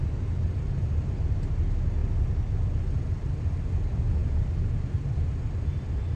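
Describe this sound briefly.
Steady low rumble of a car's engine and tyres in slow city traffic, heard from inside the cabin.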